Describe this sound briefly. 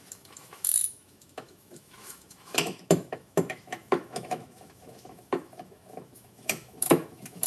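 Ratchet wrench clicking as its pawl slips on the back-strokes while a small nut or bolt holding a golf cart's forward/reverse switch is run down: a few scattered clicks and handling knocks.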